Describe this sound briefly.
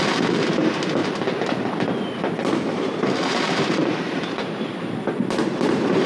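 Fireworks going off without pause across the city.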